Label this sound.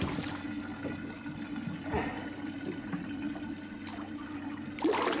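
fish splashing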